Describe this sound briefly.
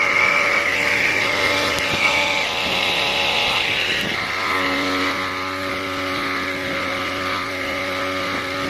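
Knapsack power sprayer's small petrol engine running steadily.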